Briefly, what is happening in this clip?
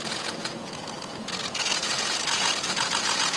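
Many camera shutters clicking in rapid bursts, overlapping one another.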